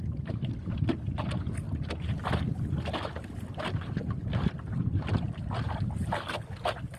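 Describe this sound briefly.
Water lapping and slapping against the hull of a small sailing dinghy under way, a constant patter of short splashes, with wind rumbling on the microphone.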